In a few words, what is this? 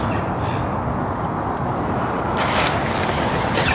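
crow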